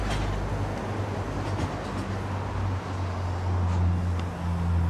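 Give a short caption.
Road traffic passing close by.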